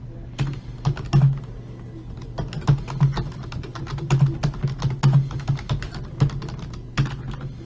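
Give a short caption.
Typing on a computer keyboard.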